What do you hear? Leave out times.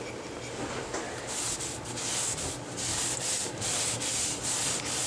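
Cloth rag rubbed in repeated strokes over a wet-stained wooden desktop, each stroke a short swish.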